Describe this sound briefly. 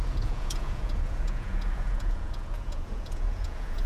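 A car being driven, heard from inside the cabin: a steady low rumble of engine and tyres on the road.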